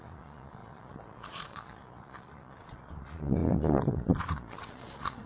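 Rustling, scraping handling noise and wind rumble on a phone's microphone held close to the face, with a louder burst of rustling about three and a half seconds in.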